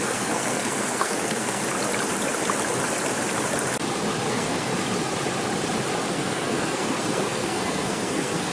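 Steady rushing of a rocky mountain stream flowing over stones.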